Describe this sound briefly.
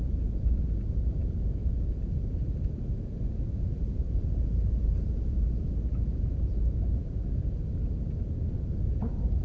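Steady low rumbling noise with a couple of faint short clicks.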